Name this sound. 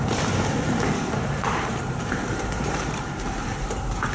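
footsteps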